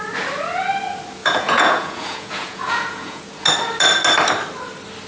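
A metal spoon clinking against a glass bowl and a metal mesh sieve as flour is spooned into the sieve: a pair of sharp clinks about one and a half seconds in, and a louder cluster of three about four seconds in.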